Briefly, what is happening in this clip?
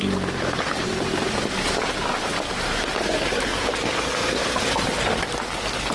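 Jeep Wrangler crawling slowly over a dirt trail, its tyres crunching and popping over gravel, sticks and leaf litter in dense irregular crackles.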